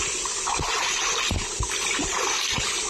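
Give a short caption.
Shallow stream water sloshing and trickling around a wader's legs, with scattered small splashes and drips.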